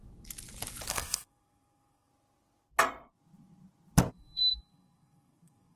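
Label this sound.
makeup brush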